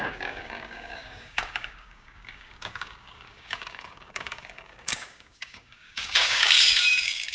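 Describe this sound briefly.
A homemade chain-reaction (Rube Goldberg) contraption running: a string of small knocks, taps and clatters as a rolling orange, cardboard pieces, boards and card boxes strike and topple along a tabletop.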